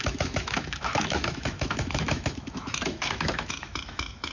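Paintball markers firing a rapid run of sharp shots, roughly eight to ten a second.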